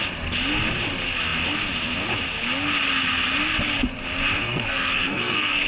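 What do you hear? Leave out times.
Jet ski engine running at speed, its pitch rising and falling over and over, over a steady rush of water spray and wind.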